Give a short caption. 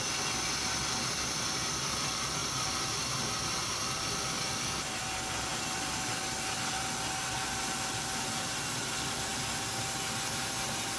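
LEGO Power Functions motor and gear train whirring steadily as the toy car drives and turns its marker holder, with a thin whine over the whirr.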